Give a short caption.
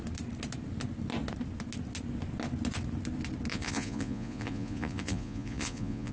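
Wood campfire crackling: frequent irregular sharp pops and snaps over a steady low rush.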